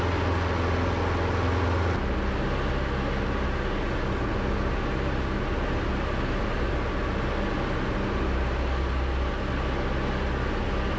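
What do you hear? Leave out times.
DA-20 light aircraft's engine and propeller droning steadily as heard inside the cockpit, under a broad rush of noise.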